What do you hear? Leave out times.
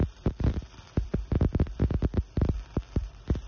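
Shielded metal arc (stick) welding arc crackling and popping irregularly as a cellulose pipeline electrode burns into steel pipe.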